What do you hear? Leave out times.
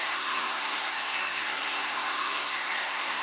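A 6,000 rpm angle-grinder-style buffer with an orange buff and brown compound runs steadily against an aluminum driveshaft.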